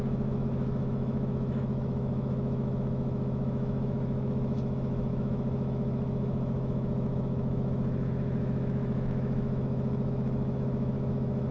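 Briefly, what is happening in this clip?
Engine of a Mercedes-Benz Citaro facelift city bus idling steadily with a low, even hum.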